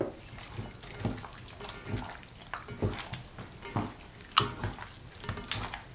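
Hands mixing raw pike pieces with salt and bay leaves in a stainless steel bowl to marinate them: irregular wet squelches and light knocks of fish against the metal, with one sharper knock about two-thirds through.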